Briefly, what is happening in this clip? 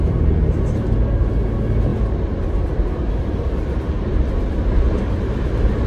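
Car driving at highway speed on a cleared road, heard from inside the cabin: a steady low rumble of tyres and engine.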